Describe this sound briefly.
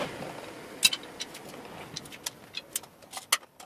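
Wooden chair spindles clicking and clattering against each other as they are pulled out of the Windsor chair seat and laid down with the others, with a scatter of sharp knocks and a couple of longer rubbing sounds.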